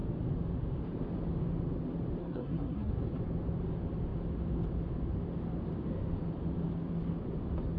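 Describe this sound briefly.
Harbourside city ambience: a steady low mechanical hum over a continuous rumble of distant traffic.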